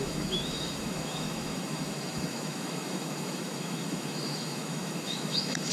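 A golf club strikes the ball once, a single sharp click about five seconds in. Before it, birds give short chirps over a quiet outdoor background.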